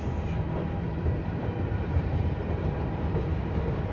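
Covered hopper cars of a freight train rolling over a steel girder railroad bridge: a steady rumble of steel wheels on the rails, with a brief hiss near the start.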